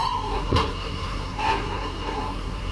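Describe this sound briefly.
Side-loader rubbish truck running while its hydraulic arm lifts wheelie bins and tips recycling into the hopper.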